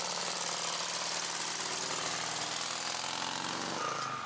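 Motorcycle engine running with a rapid, jackhammer-like chatter as the bike rides slowly away. About four seconds in the engine note drops and a steady high tone starts.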